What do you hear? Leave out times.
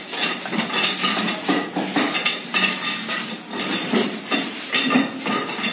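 Steel rods clinking and clanking against the heads of screw jacks as workers turn them to raise a house: an irregular run of ringing metallic clinks.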